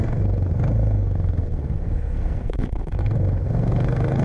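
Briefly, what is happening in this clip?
Royal Enfield Classic 350 Reborn's single-cylinder engine running on the move under load.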